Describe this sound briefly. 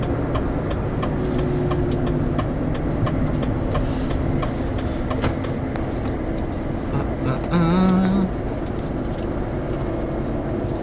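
HGV cab interior: the truck's diesel engine and road noise drone steadily as it drives.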